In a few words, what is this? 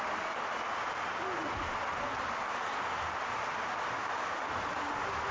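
applause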